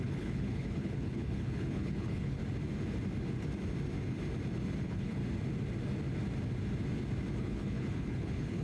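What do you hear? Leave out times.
Steady cabin noise inside a Boeing 737-800 on final approach: a low, even rumble of its CFM56-7B engines and the air rushing past the fuselage, with a faint steady whine above it.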